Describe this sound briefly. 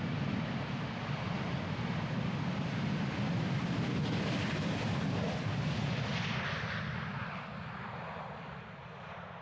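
Jet airliner passing close by.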